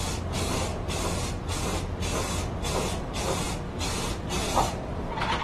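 Aerosol can of primer filler spraying in short repeated bursts, about two a second, then stopping shortly before the end.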